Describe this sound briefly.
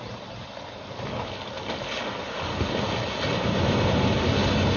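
Toyota Fortuner SUV wading through a shallow, rocky river.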